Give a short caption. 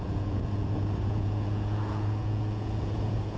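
Kawasaki ZZR1400 inline-four motorcycle under way on the road, its engine note climbing slowly in pitch as it gathers speed over a steady low rumble.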